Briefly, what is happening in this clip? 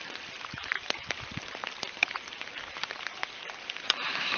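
Steady rain falling on a lake and grass: an even hiss with many scattered sharp ticks of drops striking close by.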